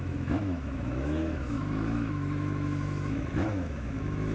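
Yamaha R1's inline-four engine running through its loud open-pipe exhaust while ridden. The note rises and falls with the throttle, with sharp pitch changes about half a second in and again about three and a half seconds in.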